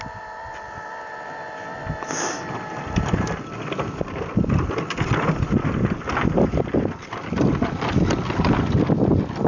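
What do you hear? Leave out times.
Backyard ride-on miniature train, a Super Chief-style locomotive pulling its cars.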